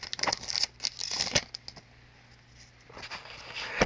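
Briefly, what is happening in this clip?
Yu-Gi-Oh! trading cards and the box's plastic packaging being handled.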